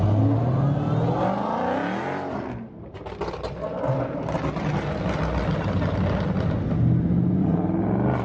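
Car engine revving and accelerating, rising in pitch for a couple of seconds, dropping off abruptly about two and a half seconds in, then running on.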